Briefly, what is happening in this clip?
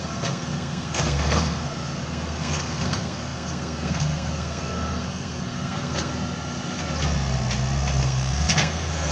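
Hitachi EX90 wheel excavator's diesel engine running while the machine works its boom and bucket, with a steady high whine and a few sharp knocks.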